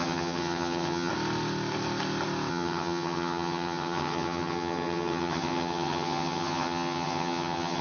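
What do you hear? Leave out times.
Square-body Chevrolet pickup's small-block V8 running at high revs under full load while pulling a weight-transfer sled.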